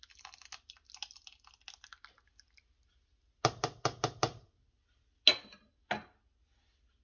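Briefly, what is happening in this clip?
A metal ladle scooping and pouring thick potato soup in a steel saucepan, with soft wet crackling as the soup pours.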